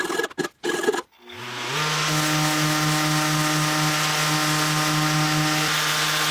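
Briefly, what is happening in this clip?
Quick hand scraping strokes of a steel blade along a wooden saw handle.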